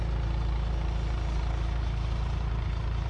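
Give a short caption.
Massey Ferguson 148's 2.5-litre three-cylinder diesel engine running steadily under load while pulling a two-furrow mounted plough.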